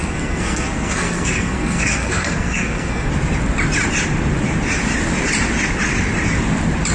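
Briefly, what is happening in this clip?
Crows cawing several times.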